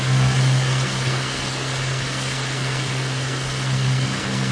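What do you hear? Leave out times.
Ambient guitar drone: a sustained low note held under a steady wash of hiss-like noise.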